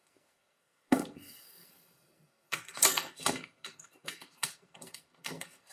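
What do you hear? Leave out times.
Handheld power drill boring a larger hole through an acrylic stopper.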